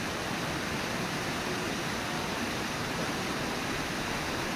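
Waterfall rushing steadily: the Brooks River pouring over Brooks Falls, a continuous even hiss and rumble of white water.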